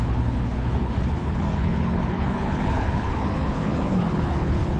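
Steady road traffic: cars passing through a city intersection with a low rumble of engines and tyres.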